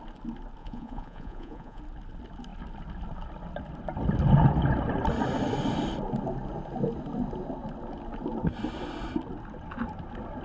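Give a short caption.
Scuba diver breathing through a regulator underwater.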